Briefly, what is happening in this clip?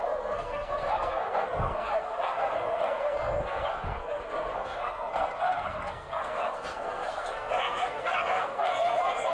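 A large pack of dogs barking and yipping at once, many barks overlapping without a break. The dogs have just been let out of their pen.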